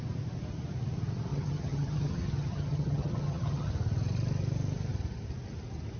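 A low, pulsing motor-vehicle engine rumble, growing louder from about one and a half seconds in and easing off near the end, like a vehicle passing by.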